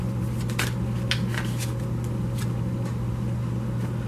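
A deck of tarot cards being shuffled and handled by hand: a series of short, irregular card clicks, thicker in the first second or so, over a steady low hum.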